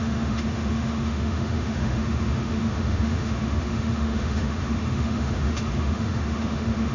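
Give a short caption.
Steady low hum and rumble of a lit gas stove burner under a pot.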